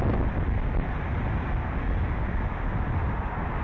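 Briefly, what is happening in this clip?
Wind buffeting the microphone of a camera on a moving road bike: a loud, steady, low rumble of air noise.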